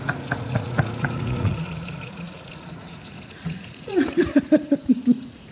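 Garbage disposal motor humming as it grinds dry ice, with rapid clicks about four a second, cutting off about two seconds in. The faucet then keeps running water into the sink, and a few short vocal sounds come near the end.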